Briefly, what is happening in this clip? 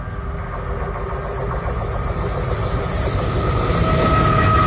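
Freight train approaching from far off and passing close by.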